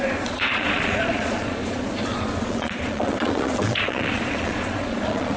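Pool shot on a billiard table: a sharp click of balls colliding about two and a half seconds in, followed by two further knocks as a ball is potted.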